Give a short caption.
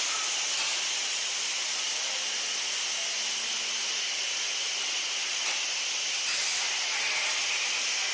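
BOPP film coating machine and its drying oven running: a loud, steady, hiss-like machine noise, with a few brief knocks.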